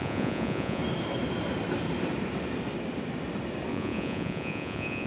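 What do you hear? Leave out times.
DB Class 185 (Bombardier TRAXX) electric locomotive and a mixed freight train passing at speed.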